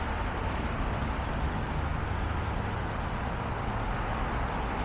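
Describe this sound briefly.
Steady road traffic noise from cars and other vehicles passing along a busy city street.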